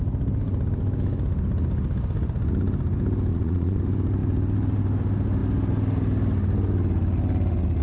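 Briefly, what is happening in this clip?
ATV engine revving up and down as the quad works along a muddy trail rut.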